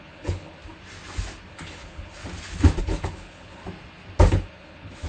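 A series of knocks and clunks from objects being handled and set down. The loudest is a quick cluster about two and a half seconds in and a heavy knock about four seconds in.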